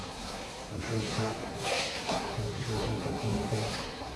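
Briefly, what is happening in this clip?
A few clunks and knocks, with faint, broken voices underneath.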